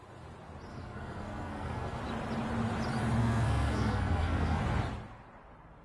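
Street traffic driving past, a tractor-trailer among it: engine hum and tyre noise rise to a peak about three to four seconds in, then die away about five seconds in.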